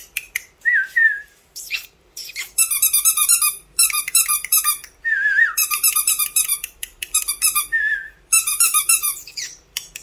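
High, rapid chirping whistles in four bursts of about a second each, with sharp clicks between them and three short wavering whistle notes.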